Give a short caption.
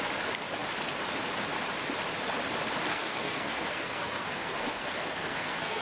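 Small mountain stream tumbling over rocks in little cascades.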